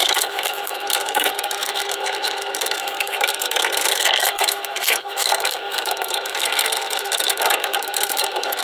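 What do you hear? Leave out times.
Ratchet wrench clicking in runs as a bolt is wound in on the car's underside.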